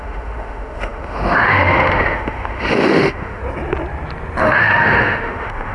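A person's breathing close to the microphone: a long breath out, a short sharp sniff, then another long breath out, over the low steady hum of a car.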